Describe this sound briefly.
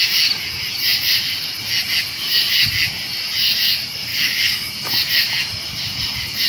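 Night-time chorus of crickets and other insects chirping in a steady, fast pulsing trill.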